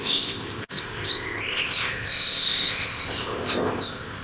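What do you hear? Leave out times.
Great tit calls.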